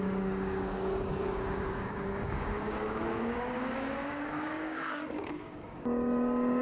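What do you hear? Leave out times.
Nissan GT-R R35's twin-turbo V6 through an Armytrix aftermarket exhaust, revving hard and accelerating through the gears. The pitch climbs steadily and drops sharply at each upshift, over several loud pulls in a row.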